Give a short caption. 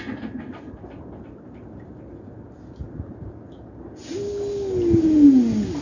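A lifter's strained, breathy groan that falls in pitch as he presses a near-maximal 307 lb paused bench press up off his chest.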